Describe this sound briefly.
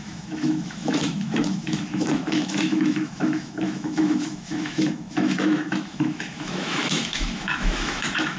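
Irregular taps, knocks and rustles as carpet-covered cat-tree panels and posts are handled and fitted together, mixed with a cat rummaging among paper in a wicker basket.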